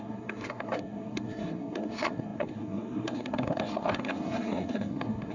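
Steady low hum with many short, irregular ticks and clicks scattered through it, from a room full of ticking wall clocks, a pendulum wall clock among them.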